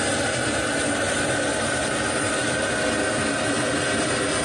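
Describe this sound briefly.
Loud, steady jet engine noise with a constant whine.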